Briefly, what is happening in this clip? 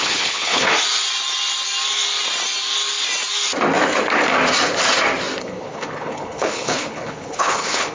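Workshop tool work.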